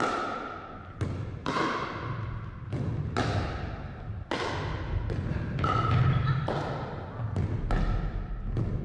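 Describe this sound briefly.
A pickleball rally: a long string of sharp pops as paddles strike a plastic pickleball.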